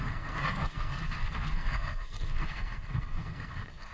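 Wind buffeting a chest-mounted action camera's microphone as a rumble, mixed with irregular rustling of a winter jacket as the arms move and reach for the fish.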